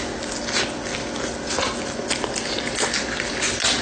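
Close-up chewing and mouth sounds of a person eating a bacon cheeseburger: a run of short wet smacks and clicks, the sharpest near the end.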